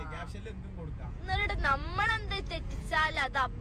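People talking over a steady low rumble of road vehicle noise, the voices loudest from about one and a half seconds in.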